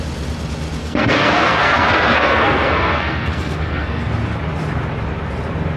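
Tiger attack helicopter firing unguided 70 mm rockets: a sudden loud blast about half a second in, then a rushing noise that fades over several seconds. Under it runs the steady low rumble of the hovering helicopters.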